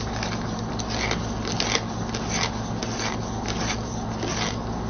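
Oil-based colored pencil being turned in a manual pencil sharpener: faint, repeated scraping strokes as the blade shaves the wood and lead.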